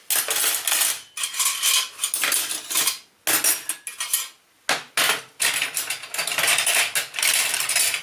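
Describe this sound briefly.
Metal cutlery clattering and clinking in irregular bursts as it is handled in a stainless steel cutlery tray and utensil holder, some pieces ringing briefly.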